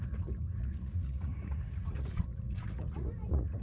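Boat's outboard motor idling with a steady low hum, and a faint voice about three seconds in.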